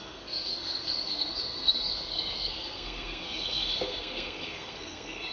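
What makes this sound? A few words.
bird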